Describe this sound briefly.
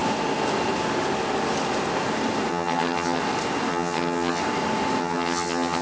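LFQ slitting rewinder machine running: a steady mechanical rush with a constant whine over it.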